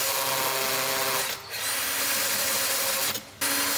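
Cordless drill running under the trigger in three runs, with two short stops, one about one and a half seconds in and one near the end.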